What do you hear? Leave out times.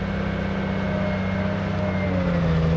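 Cat 385C LME hydraulic excavator's diesel engine running at working speed. Its note dips briefly and recovers several times as the machine digs and swings.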